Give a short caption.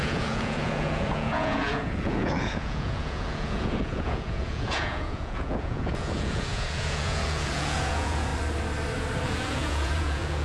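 A vehicle engine idling with a steady low hum.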